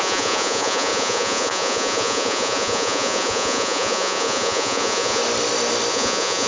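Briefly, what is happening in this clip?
Southern Fan Co. Tara ceiling fan running below its top speed: a steady motor hum with a rush of air from the spinning blades, and an occasional faint tick.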